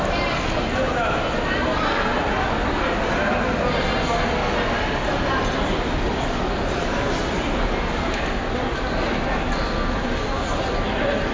Athens, Syntagma Square - entrance to metro platforms on Syntagma Square
binaural. late afternoon. lots of people on the station going towards and from the platforms. (sony d50 + luhd PM01bins)
Athina, Greece, 6 November, ~18:00